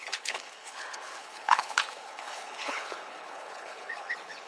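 Irregular clatters and knocks of a bull terrier's paws scrambling on a wooden deck chair and patio, the loudest pair about two seconds in.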